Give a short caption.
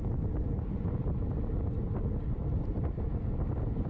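Wind blowing over the microphone of a camera on a road bike riding at race speed: a steady, loud low rumble that does not let up.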